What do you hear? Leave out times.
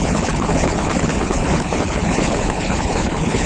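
Steady rush of wind buffeting the microphone at an open window of a moving train, over the train's running noise.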